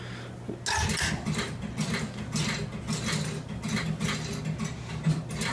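A sharp double clack about half a second in, then a run of relay clicks at a few per second over a low steady hum. This is the CTC machine's code and signal relays picking and dropping as a code goes out to set the searchlight signal to stop.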